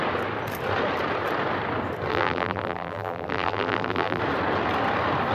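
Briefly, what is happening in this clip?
A dense barrage of skyscraper-launched fireworks going off without pause.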